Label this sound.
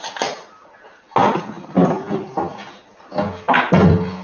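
pepper grinder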